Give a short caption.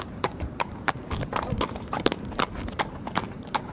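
Horse's hooves clip-clopping on a tarmac road as it is led in hand.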